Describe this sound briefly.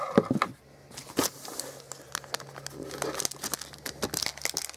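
Plastic sleeve crinkling and tearing as a tablet is worked out of it by hand: irregular rustles and crackles.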